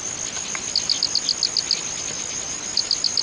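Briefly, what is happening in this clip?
Insects calling.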